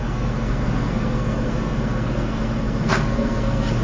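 Steady mechanical hum with a few fixed low tones over a background hiss, with one faint tick about three seconds in.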